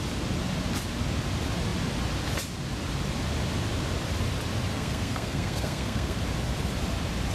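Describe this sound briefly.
A steady rushing hiss with a few faint clicks.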